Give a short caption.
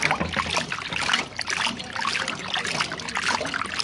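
Potatoes being washed by hand in water to get the sand off them: continuous splashing and sloshing, with many short clatters and knocks.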